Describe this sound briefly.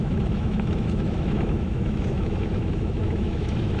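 Steady wind rush buffeting the microphone of a camera carried on a moving gravel bike, with the rolling hiss of tyres on gravel mixed in.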